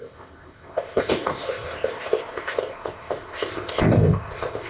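A door knocking and rattling in its frame as a cat paws at it: a string of light knocks, then a louder bang about four seconds in.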